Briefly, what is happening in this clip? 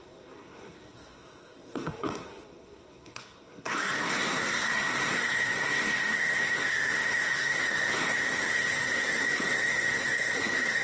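Electric blender whipping thick honey. A few short knocks come first.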